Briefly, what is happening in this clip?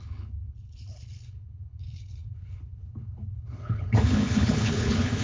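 A straight razor scrapes through lathered stubble in a few short, faint strokes.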